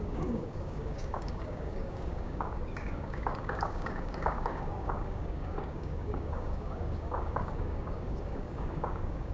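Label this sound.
bowls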